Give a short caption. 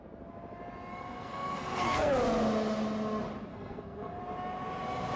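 Two Formula One cars (2015 1.6-litre turbocharged V6 hybrids) passing at speed one after the other. Each engine note holds steady as it approaches.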